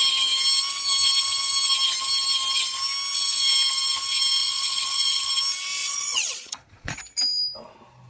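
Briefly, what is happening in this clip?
Handheld power tool running steadily with a high whine as it scrapes a steel chassis rail clean to bare metal for an earth strap.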